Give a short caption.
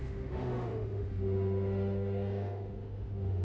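Car engine noise at highway speed, heard from inside a moving car.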